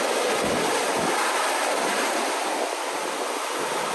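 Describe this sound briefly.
Ocean surf breaking on a sandy beach.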